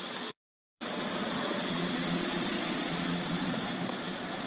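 Steady outdoor background noise with a constant high-pitched hum running through it. The sound cuts out completely for about half a second near the start, and there is a single faint click about four seconds in.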